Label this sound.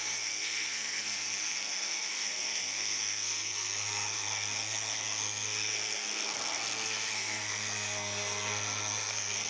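angle grinder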